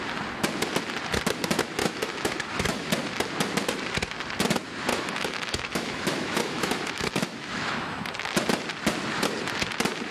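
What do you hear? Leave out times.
Aerial fireworks display.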